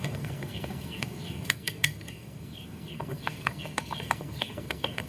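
A metal teaspoon stirring and clinking against glass mugs, with two sharper clinks near the middle. Repeated short falling bird chirps in the background through the second half.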